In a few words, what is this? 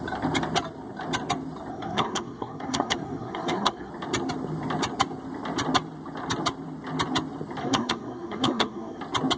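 tractor engine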